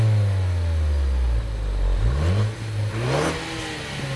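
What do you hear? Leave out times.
2013 Ford Focus ST's 2.0-litre turbocharged EcoBoost four-cylinder revved again and again at standstill, heard at the centre exhaust tip.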